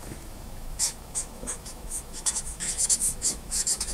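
Marker pen writing on flip chart paper: a run of short, faint strokes, starting about a second in.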